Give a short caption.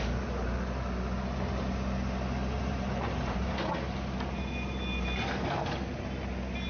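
JCB backhoe loader's diesel engine running steadily as its bucket works through demolition debris.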